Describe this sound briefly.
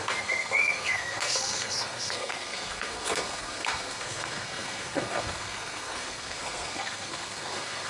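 Outdoor ambience: small birds chirp now and then over a steady hiss, with a few sharp clicks scattered through.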